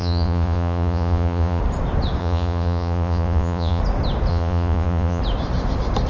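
Wind buffeting the microphone with a steady low rumble, while a small bird calls repeatedly with short high chirps that sweep downward. A quick trill comes near the end.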